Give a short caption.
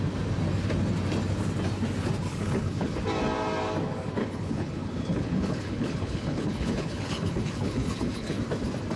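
Freight locomotive horn sounding the grade-crossing signal: long, long, short, long. Underneath it run the steady rumble of the Norfolk Southern SD70M-led locomotives and the click of their wheels on the rails.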